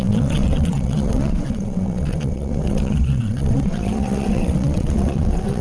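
Garden-scale model train's electric motor and gears whining as it runs, the whine gliding up and down in pitch as the speed changes, over a steady rumble of the wheels on the track.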